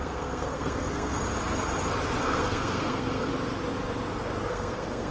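Yamaha Ténéré motorcycle riding slowly between lanes of cars, its engine running at a steady low speed under road and traffic noise.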